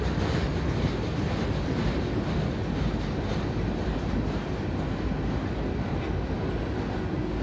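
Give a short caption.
Freight train hopper cars rolling past on steel rails, with a steady clatter of wheels over the rail joints.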